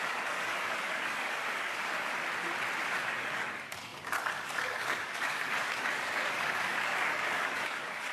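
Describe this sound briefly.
Sustained applause from a large standing crowd of members of Congress.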